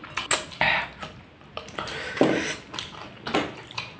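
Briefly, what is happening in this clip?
Close-up chewing and mouth smacking of people eating fried eggs with raw chilies, with breaths puffed out through pursed lips against the chili heat. The sounds grow denser later on.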